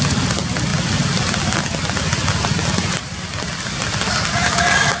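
Steady rain falling on forest leaves, with a few sharp drops striking close by now and then.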